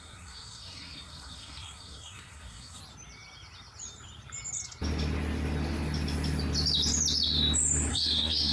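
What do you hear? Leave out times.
Small birds singing and chirping.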